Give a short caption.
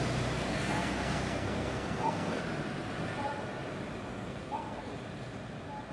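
City bus passing close in street traffic.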